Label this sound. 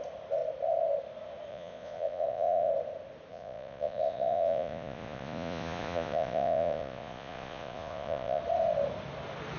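spotted dove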